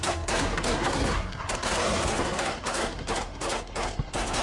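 Rapid, irregular gunfire from military rifles, with several overlapping shots a second, over a steady low hum.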